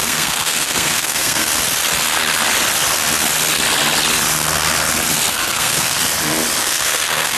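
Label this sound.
water jet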